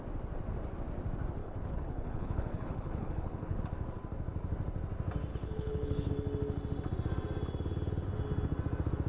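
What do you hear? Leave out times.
Yamaha R15's single-cylinder engine running on steady throttle while riding.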